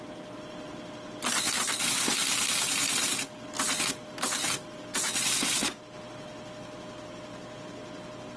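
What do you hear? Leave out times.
Teletype Model 33 ASR printing in bursts of rapid type strikes.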